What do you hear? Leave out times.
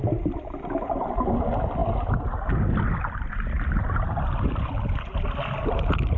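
Muffled underwater water noise heard through an action camera's waterproof housing while snorkeling.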